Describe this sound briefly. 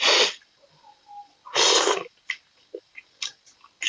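A man eating instant noodles.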